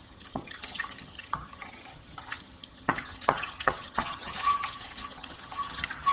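Wooden spoon stirring thick cooked semolina in a stainless steel pot, beating in freshly added eggs, with irregular wet slaps and knocks of the spoon against the pot.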